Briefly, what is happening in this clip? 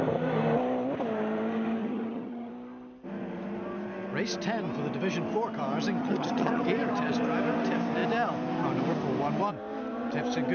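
Rallycross race cars' engines revving hard, the pitch climbing and dropping repeatedly through gear changes and corners, with sharp crackles.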